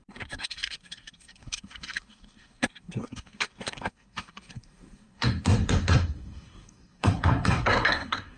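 Hammer knocking on the top of a Coventry Climax engine, in two quick runs of several blows, after a few seconds of small metallic clicks from tools being handled.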